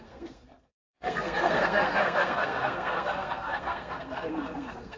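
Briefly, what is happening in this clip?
A group of men laughing and talking over one another.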